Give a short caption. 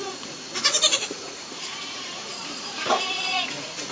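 A few light knocks of a wooden rolling pin on a round board.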